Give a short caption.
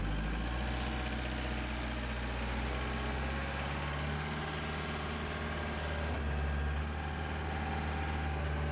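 Bobcat 863 skid steer's diesel engine running just after starting.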